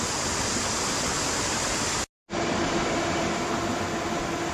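Rushing water of a rocky stream. After a sudden cut about halfway, a small quadcopter drone hovers, its propellers giving a steady hum over the rush of water.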